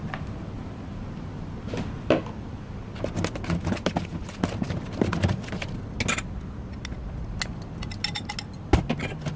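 Metal spoon scraping and clinking against a plastic basin as shredded vegetables are tossed in a wet dressing, with quick irregular taps that grow more frequent from about three seconds in.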